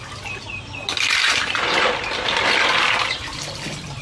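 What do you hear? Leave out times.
Water sloshing and splashing as mussels are scrubbed and swished by hand in a metal basin, in irregular surges.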